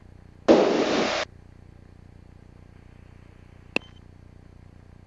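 Aircraft radio and intercom audio: a short burst of static hiss lasting under a second near the start, then a single sharp click about four seconds in, over a faint steady hiss.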